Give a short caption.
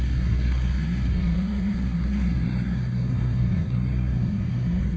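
Steady drone of a pickup truck's engine and road noise heard from inside the cab while cruising at highway speed.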